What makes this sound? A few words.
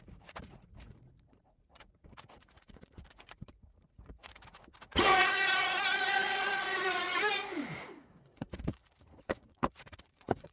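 router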